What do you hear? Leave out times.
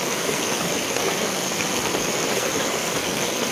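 Heavy rain pouring down, a steady loud rushing hiss.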